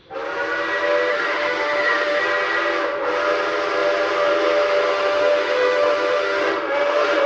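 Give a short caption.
Several steam locomotive whistles blowing together, a chord of several tones, in long blasts.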